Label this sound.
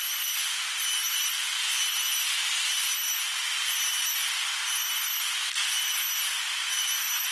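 insects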